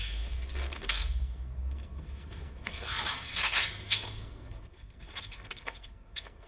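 A knife cutting through polystyrene foam in separate strokes: a few longer strokes in the first half, then many short, quick ones.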